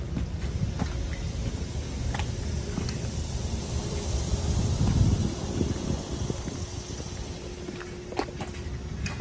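Footsteps on brick paving: light clicks about every two-thirds of a second, over a steady low rumble and a faint hum.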